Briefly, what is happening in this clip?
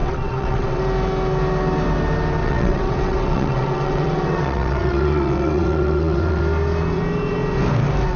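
ASV RT-120 compact track loader's diesel engine running at high revs, driving a Fecon forestry mulcher head as it grinds brush and debris. The drum's whine sags in pitch as it takes load and comes back up, several times.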